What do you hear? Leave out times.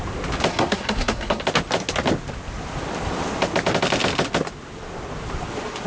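Sounds aboard a small sailboat under way at sea.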